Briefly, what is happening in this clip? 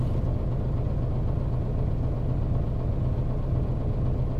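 Mitsubishi Fuso KL-MP35JM city bus's naturally aspirated 12.9-litre 6M70 inline-six diesel idling steadily, an even low rumble heard from inside the bus.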